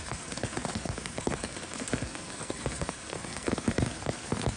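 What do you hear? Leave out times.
Steady rain falling, with frequent sharp taps of drops landing close by.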